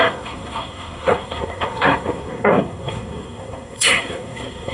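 Small metal clicks and scrapes from the hood fastening hardware being worked by hand, cinching down the side of a butterfly hood, about five separate clicks with a sharp, loudest one about four seconds in.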